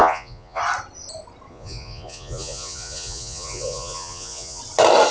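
A spatula scraping and stirring a thick potato-and-pea curry in a steel pan, a few short wet strokes in the first second and a half, then a faint steady sizzle. Near the end the steel lid clatters twice against the pan, louder than the rest.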